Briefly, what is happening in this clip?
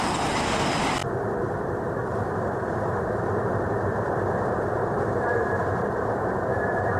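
Electric commuter train running past on an elevated viaduct: a steady rumble of wheels on rails.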